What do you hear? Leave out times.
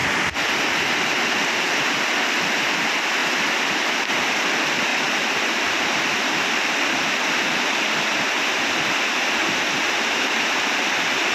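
Swollen, flood-fed stream rushing past in white-water rapids.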